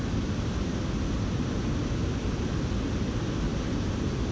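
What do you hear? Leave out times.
Upper tier of a small two-tiered stream cascade: a steady rush of water pouring over rocks into a pool.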